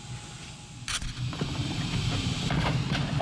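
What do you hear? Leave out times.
Handling noise.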